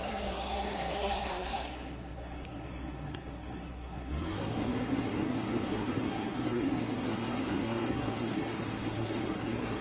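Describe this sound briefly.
Husqvarna 576 XP two-stroke chainsaw cutting through a large maple trunk, its pitch dipping and recovering several times as it bogs in the cut.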